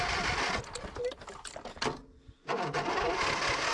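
Lawnmower engine running, then faltering and almost dying about two seconds in, and catching again half a second later.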